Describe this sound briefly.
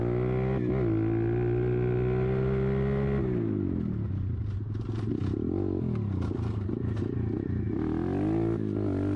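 YCF 125cc pit bike's four-stroke single-cylinder engine, ridden off-road: revs climb and drop back again and again as the throttle opens and closes.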